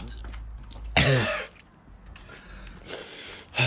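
A man coughing and clearing his throat in several short outbursts, the strongest about a second in, as Carolina Reaper hot sauce burns his throat.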